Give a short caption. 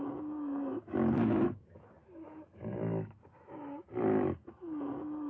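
Rhinoceros calling over and over.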